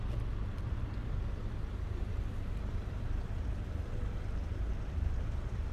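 Steady low rumble of city traffic under the even hiss of light rain falling on wet paving.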